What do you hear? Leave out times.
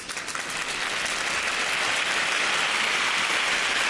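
Crowd applauding.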